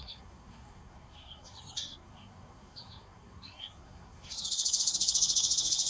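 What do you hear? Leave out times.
Small songbirds calling.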